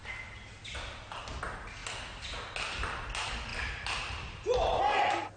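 Table tennis rally: the ball clicks back and forth in quick alternation off the paddles and the table. The rally ends about four and a half seconds in with a short, loud shout as the point is won.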